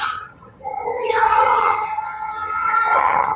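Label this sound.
vocal call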